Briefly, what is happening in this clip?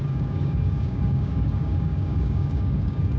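Steady cabin noise of an Embraer E190 airliner in flight: a deep drone of the airflow and its General Electric CF34 turbofan engines, with a few faint steady whine tones above it.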